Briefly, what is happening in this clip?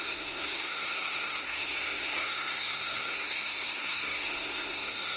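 Angle grinder with an abrasive cut-off disc cutting into an M2 cobalt high-speed steel tool blank, the grinding noise over the motor's whine, which wavers in pitch as the disc is pressed into the steel.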